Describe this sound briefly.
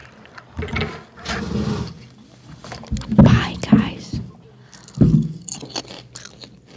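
Indistinct, unworded voices and bumps and rustles from people moving at a table of desk microphones, coming in several short separate bursts.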